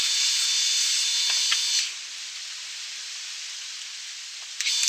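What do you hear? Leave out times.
A Harbor Freight benchtop wood lathe running with a steady motor whine while a turning chisel cuts the spinning cherry branch.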